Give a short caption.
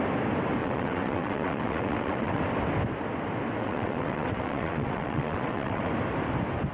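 The River Calder in flood, rushing steadily, with wind buffeting the microphone.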